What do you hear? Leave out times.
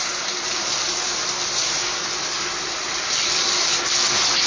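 Water running steadily from a garden hose, splashing on the dog during a bath.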